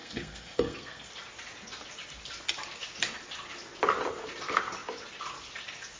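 Lime juice squirting and dripping into an empty glass blender jar as a metal hand-held lime squeezer is pressed, with a few light clicks and knocks from the squeezer and jar.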